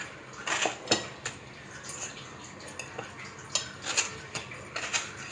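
Steel fork pricking peeled potatoes on a steel plate: faint, irregular metal clicks and taps, about ten of them scattered through the stretch.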